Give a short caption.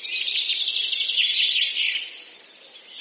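Birds chirping.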